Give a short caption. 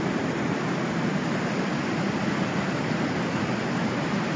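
Athabasca Falls: the Athabasca River pouring over the falls, a loud, steady rush of falling water.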